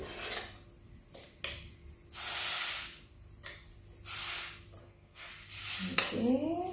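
Sifted sugar and flour being poured from a mixing bowl into a plastic bag in a few rushing pours, with sharp clinks of the bowl and utensils, the loudest near the end.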